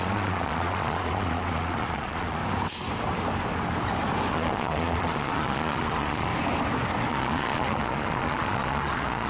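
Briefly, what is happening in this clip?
Steady road traffic: cars and trucks driving through and pulling away.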